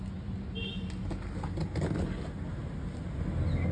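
A screwdriver tip scraping and slicing through packing tape on a cardboard box, with a few short clicks about halfway, over a steady low rumble.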